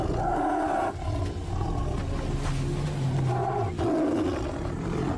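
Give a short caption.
Two Bengal tigers fighting: a run of loud roars and snarls with only brief breaks.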